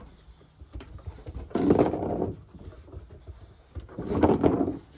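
Boxer puppy growling in two short rough bursts, about one and a half seconds in and again near the end, while it bites and tugs on a rag.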